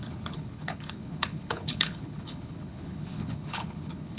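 Scattered light clicks and taps of parts knocking together as a Yonanas machine's motor and gearbox assembly is worked loose and lifted off its front plate by hand.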